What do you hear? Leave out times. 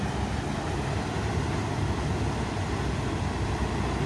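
Floodwater from the No. 18 channel rushing over the intake step into the inflow of the underground flood-discharge channel, a steady rush with a deep rumble, the sign that the intake is still taking in water.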